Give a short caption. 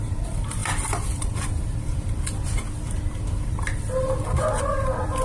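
Scattered clicks and knocks of a plastic power-adapter case and circuit board being handled and fitted together.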